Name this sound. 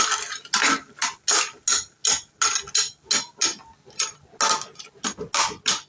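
ladle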